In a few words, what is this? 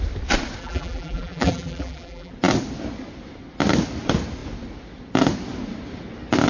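fireworks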